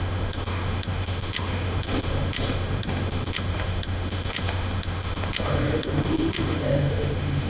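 Computer mouse and keyboard clicking in quick, irregular clusters of sharp clicks, over a steady low hum.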